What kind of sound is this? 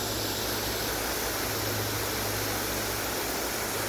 Sound effects > Objects / House appliances
WATRSpray-Samsung Galaxy Smartphone, MCU Water Hose, Angled Mode Nicholas Judy TDC
A water hose spraying in angled mode.
angled, hose, Phone-recording, spray, water